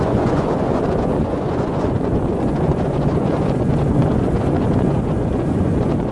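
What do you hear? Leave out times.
Yamaha F170 four-stroke outboard running steadily at planing speed, with water rushing and spraying off the hull and wind buffeting the microphone.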